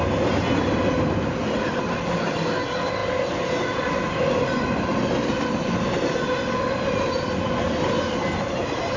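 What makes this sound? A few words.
freight train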